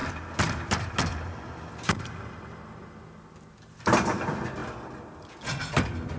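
A run of sharp knocks, quick at first (two or three a second), thinning out to single strikes, with a louder struck impact about three and a half seconds in that rings out, and two more knocks near the end, over a low steady hum.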